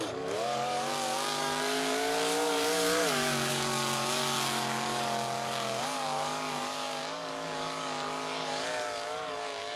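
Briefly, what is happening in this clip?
A mega truck's engine runs loud at high revs under hard acceleration through dirt.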